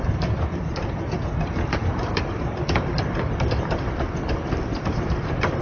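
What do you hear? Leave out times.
Two miniature steam locomotives double-heading a 12¼-inch gauge train, running at speed with a steady low rumble. Scattered sharp clicks come through all along.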